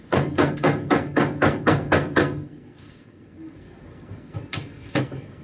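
A quick run of eight sharp strikes on a hard object, about four a second, then two more a couple of seconds later.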